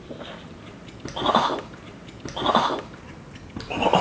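Three short, noisy slurping sounds about a second apart, from people eating instant cup noodles and broth.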